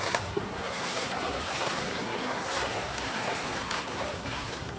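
Shallow river water rushing and splashing around legs wading through it, with wind buffeting the microphone. Two brief knocks about half a second in, and faint distant voices.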